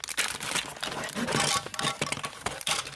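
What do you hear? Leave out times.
Cardboard box and plastic packaging rustling, crinkling and scraping as hands pull Lego Duplo pieces out, with many small clicks and knocks throughout.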